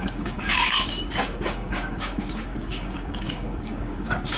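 Crisp salt-roasted prawn crackers crackling as they are handled and broken, with a louder cluster of crunches about a second in and again near the end as one is bitten and chewed.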